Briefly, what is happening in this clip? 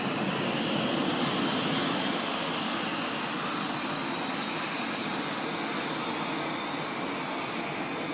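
Cessna Citation S550 business jet taxiing, its twin Pratt & Whitney JT15D turbofans running with a steady jet whine.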